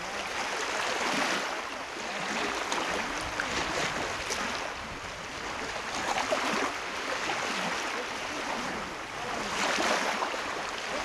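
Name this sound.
ocean waves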